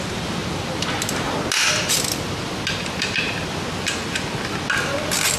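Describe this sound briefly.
Hand ratchet clicking in short scattered runs, with light metal-on-metal taps, as the three bolts holding the CVT's oil strainer to the valve body are undone.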